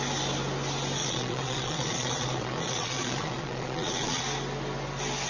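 Small single-cylinder petrol engine running steadily, driving a chaff-cutter type grass chopper as bunches of grass are fed in and shredded.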